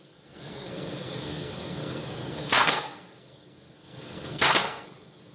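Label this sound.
wood knock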